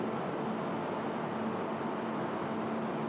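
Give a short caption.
Kintetsu 'Snack Car' limited-express electric train standing at the platform with a steady electric hum.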